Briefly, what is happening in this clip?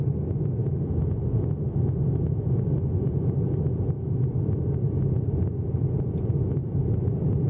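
Steady cabin noise of an Airbus A319 airliner in flight, heard from a window seat over the wing: an even, unbroken rumble of engines and airflow.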